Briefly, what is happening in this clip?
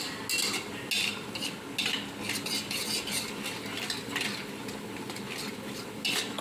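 Metal spatula scraping and knocking against a metal wok as chopped garlic is stir-fried in oil, with a steady sizzle under the irregular scrapes and clinks.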